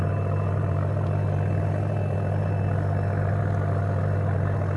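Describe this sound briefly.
Wind and sea noise rushing over the microphone, swelling a few times.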